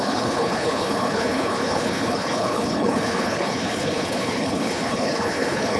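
Gas blowtorch burning steadily, its blue flame singeing the leftover feathers and skin of a plucked chicken; an even, unbroken noise.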